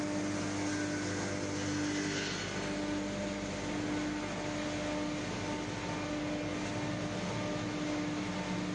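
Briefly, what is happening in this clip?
Straw bale crushing and grinding machine (rotary cutter combined with a hammer mill) running steadily and grinding straw, a loud continuous mechanical drone with a constant hum.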